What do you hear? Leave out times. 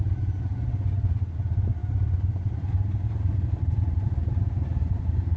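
Off-road side-by-side vehicle's engine running steadily at low trail speed, heard from inside the cab as a continuous low drone.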